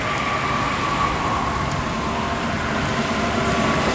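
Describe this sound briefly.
Intercity coaches passing at highway speed on a wet road.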